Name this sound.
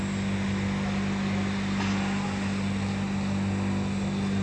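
machinery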